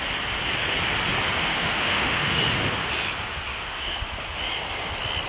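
Surf washing onto a sandy beach, a steady rushing sound. From about halfway through, a bird gives short high chirps, about one every half second or so.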